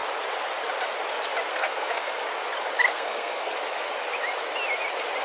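Steady outdoor background hiss with a few faint short chirps and a small click about two and a half seconds in.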